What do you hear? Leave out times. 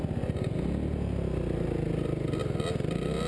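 Dirt bike engine close by, revving up and easing off again and again with the throttle, with other dirt bikes running ahead.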